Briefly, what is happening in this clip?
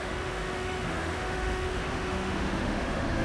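City street traffic: cars and other road vehicles running past as a steady, loud noise.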